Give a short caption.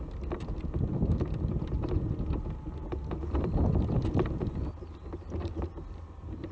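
Off-road mobility scooter's electric drive whining steadily as it climbs a rough stony track, with tyres crunching over stones and the frame rattling in small clicks and knocks.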